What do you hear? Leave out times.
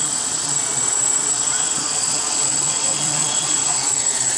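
Quadcopter (OFM-650 V4 / Xaircraft X650 V4) hovering low: its four brushless motors and propellers give a steady buzzing hum with a high whine, the hum swelling and easing as the throttle is corrected.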